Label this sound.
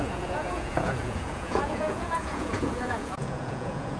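bus, aircraft cabin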